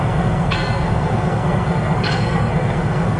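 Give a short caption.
Steady low rumble of an EMD SW1200 diesel switcher locomotive idling, with about five short, ringing metallic clinks scattered through it.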